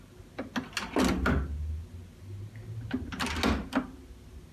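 Levers of a model mechanical interlocking frame being worked, with the linkage moving a ground disc signal: two bursts of metal clicks and clunks, about a second in and again about three and a half seconds in.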